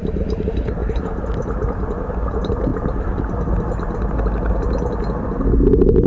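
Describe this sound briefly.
Aquarium equipment running: water bubbling and gurgling over a steady pump hum.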